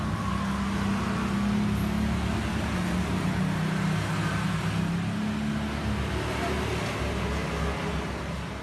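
A motor vehicle engine running steadily with a low rumble, fading out just before the end.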